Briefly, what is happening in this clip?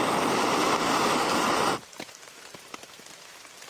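Small gas-canister camping stove burning with a steady rushing hiss under a pot of water.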